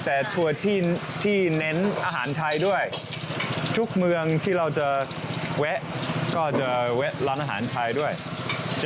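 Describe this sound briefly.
Voices talking throughout, the chatter of people around a busy restaurant counter, over a faint steady low hum.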